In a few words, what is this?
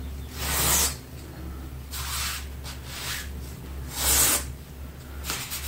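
stencil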